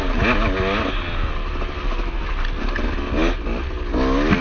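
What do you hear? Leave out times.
KTM dirt bike engine being ridden, its pitch rising and falling again and again as the rider works the throttle and shifts.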